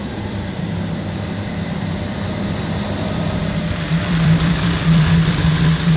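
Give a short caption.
Sebo K1 Komfort 1800-watt cylinder vacuum cleaner running while its floor nozzle is pushed over carpet: a steady motor hum under a rush of suction air.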